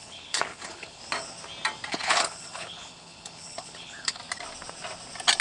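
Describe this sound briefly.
Scattered clinks and clicks of metal and glass as a small glass-globed lantern is handled, fitted together and set down on a metal mesh camp table.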